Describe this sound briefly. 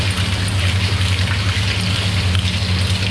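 Clams stir-frying in a carbon-steel wok, sizzling in their sauce as a metal ladle stirs and scrapes them, with scattered clinks of the ladle against the pan, over a steady loud low hum.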